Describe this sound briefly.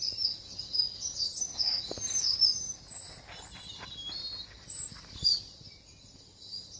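Small songbirds chirping and calling in repeated short phrases, mixed with close crunching and rustling as frozen leaves, twigs and litter are picked up by a gloved hand.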